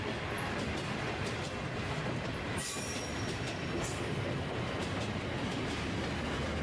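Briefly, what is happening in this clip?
Container wagons of a freight train rolling past: a steady rolling noise of steel wheels on rail, with many short clicks and clacks as the wheels pass over the rail joints.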